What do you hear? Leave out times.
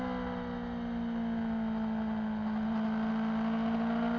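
BMW S1000RR's inline-four engine heard from onboard at race speed. Its pitch climbs and falls with the throttle.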